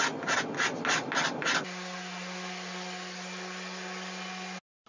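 Hand rasp filing a walnut acorn cap in regular strokes, about four a second. About two seconds in it changes to an electric orbital sander running steadily on the wood, which cuts off suddenly near the end.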